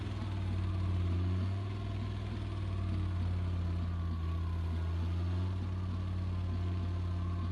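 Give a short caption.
Engine sound running steadily at a low, even pitch like an idle.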